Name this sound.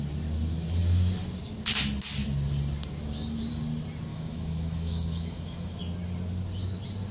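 nail clipper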